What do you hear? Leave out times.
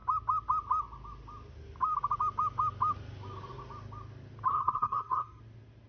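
Zebra dove (perkutut) cooing.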